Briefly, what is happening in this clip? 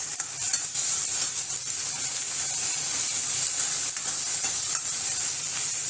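Garlic paste and cumin seeds sizzling in hot oil in a steel kadhai, with a steel ladle scraping and tapping the pan as it is stirred.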